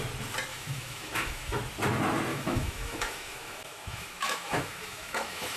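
Chicken pieces sizzling as they are browned in a steel pot, stirred with a metal spatula that scrapes and clinks against the pot several times, the loudest clinks a little over four seconds in.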